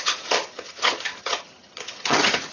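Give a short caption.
Plastic bubble wrap crinkling and crackling as it is cut and pulled open from around a packed item, with dense, irregular sharp crackles throughout.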